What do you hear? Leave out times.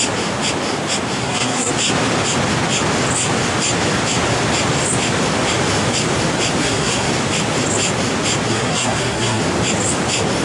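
Breath of fire (kapalabhati-style pranayama).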